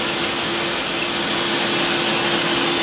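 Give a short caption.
Band saw running steadily with a constant hum, its blade cutting through a stack of neoprene foam between wooden boards.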